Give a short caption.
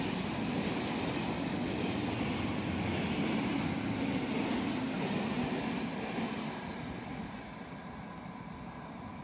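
Freight train of open-top wagons rolling past close by, steel wheels running on the rails. The sound holds loud.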